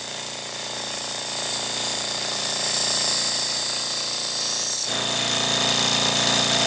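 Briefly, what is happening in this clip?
Six-inch bench grinder running, a stainless steel knife blade held against its grinding wheel to grind the edge straight across. The grinding hiss changes several times as the blade is pressed to the wheel and eased off.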